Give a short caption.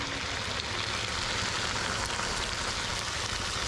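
Fish frying in hot oil in a pan, a steady sizzle.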